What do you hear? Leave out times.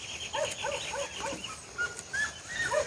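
Chickens and other birds calling: many short, overlapping clucks and chirps.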